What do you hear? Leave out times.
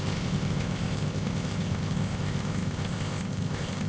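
Briggs & Stratton LO206 four-stroke single-cylinder kart engine idling steadily, with other karts idling close by.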